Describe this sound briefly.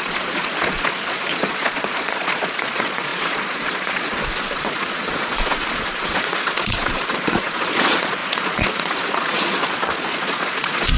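Steady pattering of rain on forest foliage, with scattered sharper clicks and knocks.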